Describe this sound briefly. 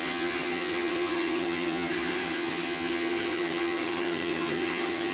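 Carpet extraction machine running steadily as its cleaning wand is drawn across the carpet: a constant hum under a rushing suction noise, with a high whistle that wavers up and down in pitch.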